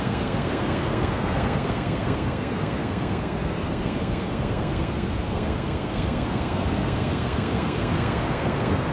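Ocean surf breaking and washing over rocks: a steady rush of whitewater with no single crash standing out.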